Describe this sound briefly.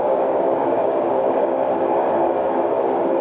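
Saab 340B's General Electric CT7 turboprop engines and propellers droning steadily at low power while the plane taxis after landing, heard inside the cabin. The drone is a hum of several steady tones.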